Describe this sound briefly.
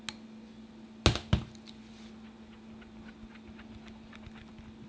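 Small metal strainer handled over a paper-lined cake pan while batter is strained through it: light scattered ticks and clinks.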